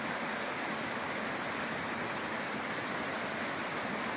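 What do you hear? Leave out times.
Waterfall falling down a rock face into a shallow, stony pool: a steady, even rush of water with no breaks or changes.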